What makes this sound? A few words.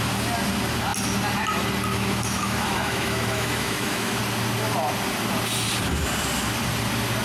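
injection moulding machine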